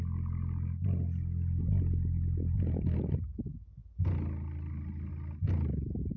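Sundown Audio LCS subwoofer playing loud, deep bass notes at high excursion, the cone pumping hard. The bass drops out briefly about three and a half seconds in, then comes back.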